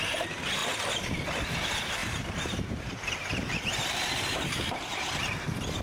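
Radio-controlled trucks racing on dirt: their motors and drivetrains whir in surges as the throttle comes on and off, with tyres scrabbling over loose dirt. The loudest surge comes about three and a half seconds in.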